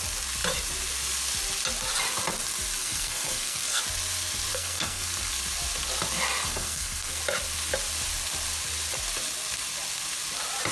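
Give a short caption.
Chopped onions, red pepper and broccoli frying and sizzling in a nonstick pot while a metal spoon stirs them, clicking and scraping against the pan.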